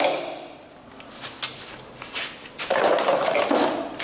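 Hands rummaging through a box of tools and plastic containers, with objects knocking and clattering. There is a sharp knock just after the start, scattered clicks, and a denser burst of clattering and rustling about three seconds in.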